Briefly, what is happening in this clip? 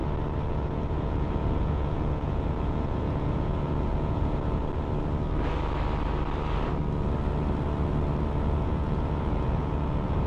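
Honda Click 125 scooter's single-cylinder engine running at a steady pitch at full speed, with wind rushing over the microphone.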